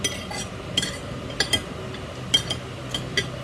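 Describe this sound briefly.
Metal spoon and fork clinking and scraping against a ceramic plate.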